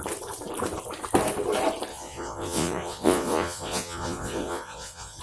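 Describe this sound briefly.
Thin fish curry being stirred with a long metal spoon in an aluminium pot: a wet, uneven liquid sound with a few sharp clicks of the spoon against the pot.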